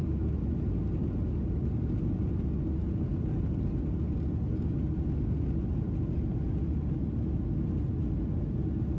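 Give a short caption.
Cabin noise of a Boeing 747-400, heard from a window seat behind the wing as the jet speeds along the runway for takeoff: a loud, steady, deep rumble of its four Rolls-Royce RB211 turbofans and the wheels on the ground.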